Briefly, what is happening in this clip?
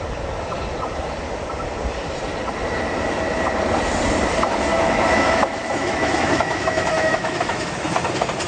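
Container freight wagons of a JR Freight train rolling past with a steady clickety-clack of wheels over the rails.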